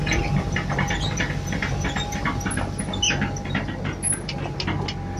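Hitachi excavator's diesel engine running steadily with a constant whine, overlaid by many short metallic squeaks and clicks from the machine as it moves with a load in its bucket.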